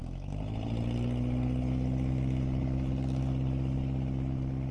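A boat engine running close by. It rises a little in pitch over the first second or so, then holds at a steady speed.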